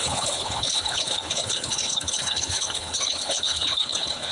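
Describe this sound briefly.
Tractor diesel engine running under load while the rear-mounted rotavator churns through soil, with a steady mechanical rattle.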